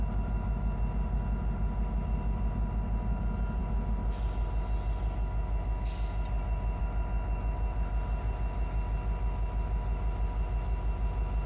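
Diesel engines of two Norfolk Southern locomotives running at close range, a heavy, fast, even throb with a steady whine over it. A hiss rises over it about three and a half seconds in for a couple of seconds, and the sound drops away abruptly near the end.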